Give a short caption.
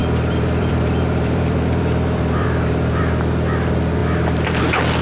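A steady low engine drone runs throughout.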